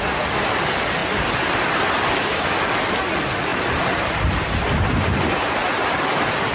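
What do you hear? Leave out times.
Heavy rain pouring down in a dense, steady hiss.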